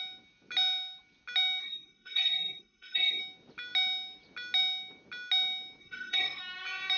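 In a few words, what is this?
crossing bell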